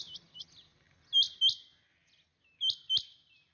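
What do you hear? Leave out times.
Male rain quail calling.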